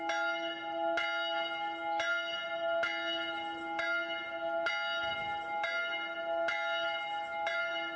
One bell is ringing by itself.
bells, cathedral, church, dong, ringing